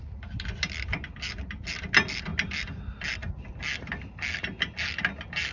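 Socket ratchet clicking in quick, irregular runs as it snugs down a 7/16 bolt on a snowplow hitch latch.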